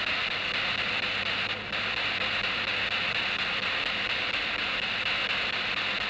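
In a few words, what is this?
spirit box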